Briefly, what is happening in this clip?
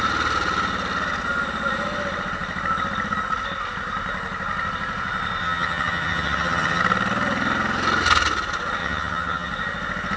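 Honda VTX 1800's big 1.8-litre V-twin engine running under way in slow traffic. Its pitch rises and falls several times as the throttle is opened and closed.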